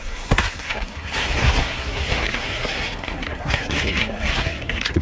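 Whitewater rushing and splashing hard against a kayak-mounted camera as the kayak rolls over and the camera goes under. The turbulent water is loud and continuous, broken by sharp splashes and bubbling.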